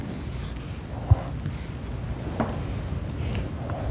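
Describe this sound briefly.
Marker pen writing digits on a paper flip chart: a series of short, faint scratchy strokes.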